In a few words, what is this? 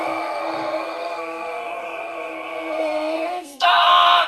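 woman's voice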